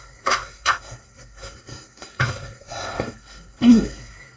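A few light knocks and clicks of kitchen utensils around a lidded frying pan, the loudest near the end with a short falling pitch, over a faint steady hiss of vegetables frying under the lid.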